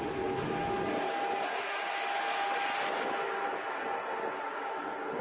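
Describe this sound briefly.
Automated guided vehicle carrying the microphone, running with a steady mechanical hum and a few held tones over road noise.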